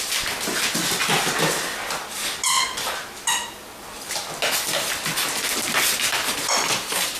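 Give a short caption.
A puppy chewing a stuffed toy rabbit, squeezing out a handful of short, high squeaks from the toy.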